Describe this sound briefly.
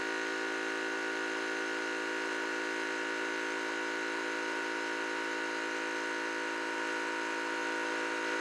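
Yong Heng high-pressure PCP air compressor running steadily, a very loud, even drone with a fixed pitch, as it fills an empty air rifle's air reservoir.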